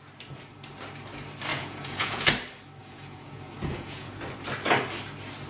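Large cardboard shipping box being opened by hand: its flaps and the inner cardboard sheets scrape and rustle as they are pulled back, in several short strokes, the loudest near the middle.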